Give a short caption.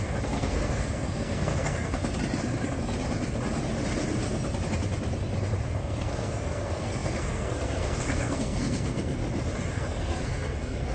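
Union Pacific double-stack intermodal train's container well cars rolling past close by: a steady rumble of steel wheels on rail, with faint repeated clicks.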